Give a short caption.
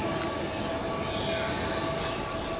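Amsterdam metro train pulling away, rumbling with a steady motor whine.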